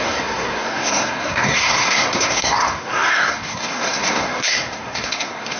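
Close-up eating sounds of fish curry eaten by hand: chewing and mouth smacks mixed with short clicks of handling food and a plate. The loudest is a sharp click about four and a half seconds in.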